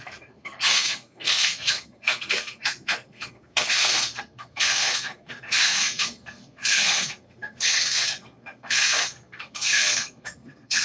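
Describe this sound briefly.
Ratchet wrench tightening the mounting bolt of a wheelchair's rear swivel caster.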